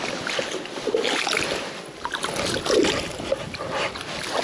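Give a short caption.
Footsteps splashing and sloshing through shallow water and wet marsh, in irregular bursts.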